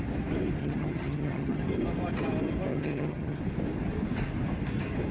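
Pakistan Railways passenger coaches rolling slowly past on arrival, their wheels giving a steady low rumble and clatter over the track.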